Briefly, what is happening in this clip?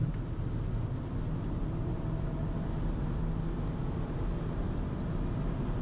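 Cabin noise of a 2021 BMW X2 xDrive20i cruising at about 180 km/h: steady wind and tyre rush over the low drone of its 2.0-litre four-cylinder engine.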